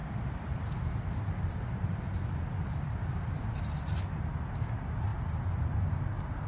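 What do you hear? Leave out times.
Mini RC rock crawler with a brushed 370 motor driving slowly over rocks, a steady low rumble of motor and drivetrain.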